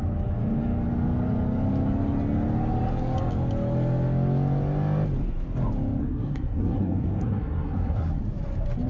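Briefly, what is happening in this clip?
Car engine heard from inside the cabin at track pace.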